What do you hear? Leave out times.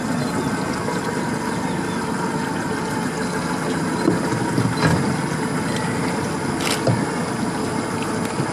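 Steady hum of an idling boat motor with water sounds, broken by a few sharp knocks.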